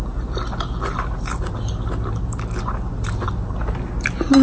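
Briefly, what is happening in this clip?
Close-up chewing of a mouthful of instant ramen noodles and cucumber salad, with many small wet mouth clicks.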